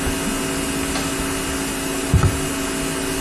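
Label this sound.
computer keyboard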